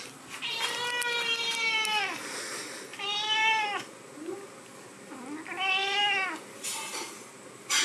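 Domestic cat meowing three times: a long meow that drops in pitch at its end, then two shorter meows.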